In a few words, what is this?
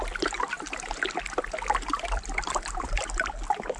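stream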